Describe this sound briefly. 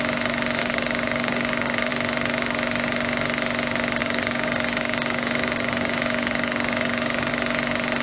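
Steady, unchanging mechanical drone: a constant hum with a few fixed higher tones over a noisy hiss, with no rise or fall.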